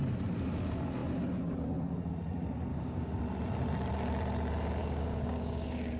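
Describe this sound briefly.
Supercharged engine of a 1967 Ford F100 pro-street pickup and other hot rods running at low speed as they cruise past.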